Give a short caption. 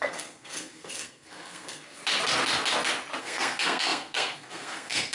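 Hand hammer striking at the foot of an aluminium door frame that is being knocked loose for removal.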